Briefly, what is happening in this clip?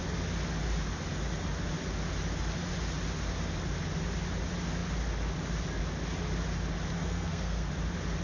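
Loud, steady rush of churning whitewater from an artificial standing surf wave, with a steady low hum underneath.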